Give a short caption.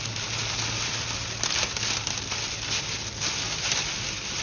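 Torrential rain hitting a car's roof and windshield, heard from inside the moving car as a dense, steady hiss over a low hum from the car.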